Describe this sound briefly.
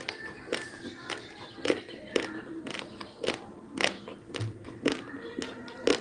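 Dry, uncooked basmati rice grains being chewed and crunched between the teeth.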